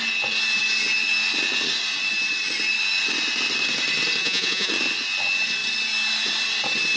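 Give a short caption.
Electric hand mixer running steadily with a high whine as its wire beaters whisk batter in a stainless steel bowl, with scraping and a few light knocks where the beaters touch the bowl.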